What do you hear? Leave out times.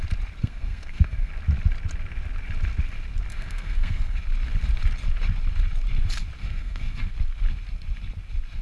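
Wind buffeting a chest-mounted action camera's microphone while a 2017 Yeti SB5 full-suspension mountain bike rolls over a rocky dirt trail, with an uneven low rumble from the tyres and occasional clicks and rattles from the bike.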